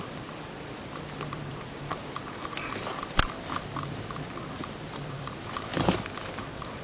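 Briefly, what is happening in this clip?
Young kittens tussling on blankets.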